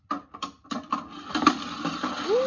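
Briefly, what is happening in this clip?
Plastic Tomica car-storage bucket toy.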